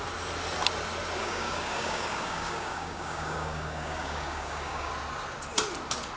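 A low, steady motor hum over a noisy outdoor background, stopping about five seconds in. Two sharp knocks stand out, one about a second in and one near the end.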